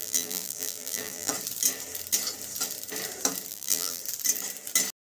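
Spatula stirring and scraping dry-roasted whole spice seeds (fenugreek, coriander, cumin and mustard) around a metal kadhai, the seeds rustling and the spatula scraping the pan in strokes about twice a second. The stirring cuts off abruptly near the end.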